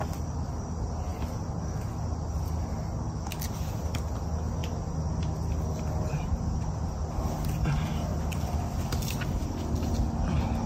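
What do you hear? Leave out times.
A steady high-pitched insect trill carries on unbroken, over a low rumble, with a few faint ticks and scuffs now and then.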